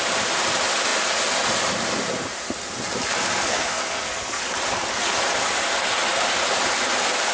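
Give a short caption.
Small waves breaking and washing up a sandy beach, with wind on the microphone.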